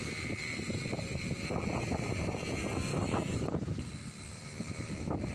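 Strong gusting wind blowing across the microphone: a loud, fluctuating low rumble that swells and eases with each gust.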